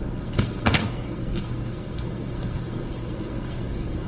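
Small, sharp clicks of metal screws and standoffs knocking against carbon-fibre frame plates as a drone frame is handled and screwed together: two clear clicks a little under a second in, then a few faint ticks. A low steady hum runs underneath.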